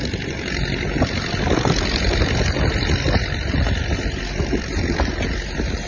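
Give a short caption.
Engine of the vehicle towing a train of loaded freight sleighs, running steadily under load as the sleighs slide by on snow.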